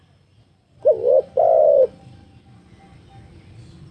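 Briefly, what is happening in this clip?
Spotted dove cooing.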